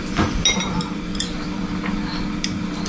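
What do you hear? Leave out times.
Ceramic tableware knocking on a wooden table and chopsticks clicking against a ceramic rice bowl: a scattering of short, separate clinks and taps.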